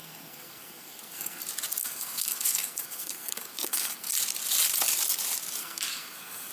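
Irregular rustling and sharp crackling of dry leaf litter and twigs, starting about a second in and dying away near the end.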